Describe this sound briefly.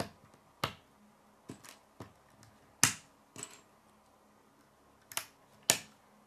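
K'nex plastic rods and connectors clicking as they are snapped together and handled on a wooden table: about twenty sharp, separate clicks at uneven spacing.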